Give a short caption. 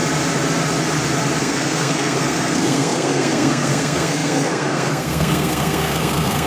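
Trophy truck's race engine on its first start-up, catching abruptly and running at a steady idle.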